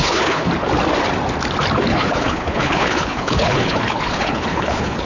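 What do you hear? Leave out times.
Double-bladed kayak paddle strokes dipping and splashing in the sea, with water washing past the kayak's hull.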